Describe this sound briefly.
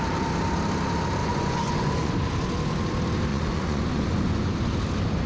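Racing go-kart engine heard from on board at full throttle.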